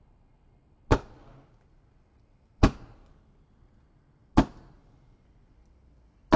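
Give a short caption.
A small ground firework firing shot after shot, sending coloured stars into the air.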